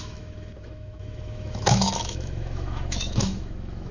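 Car engine idling with a low hum, with a click at the start and two sharp cracks about two and three and a half seconds in, as the car tyre breaks a plastic bead-filled shower head.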